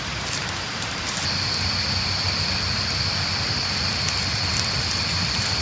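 Low, steady rumble of an open wood fire burning under a clay pot, with a few faint crackles. A thin, steady, high-pitched insect buzz comes in about one and a half seconds in and holds.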